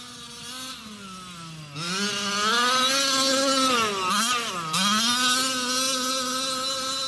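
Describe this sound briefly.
Losi MTXL RC monster truck's stock gasoline engine revving up and down as the truck drives, with its pitch rising and falling constantly.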